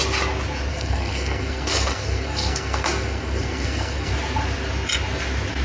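A metal spoon clicking and scraping faintly against a bowl while raw chicken pieces are mixed into a thick yogurt marinade. A handful of separate clicks stand over a low steady hum.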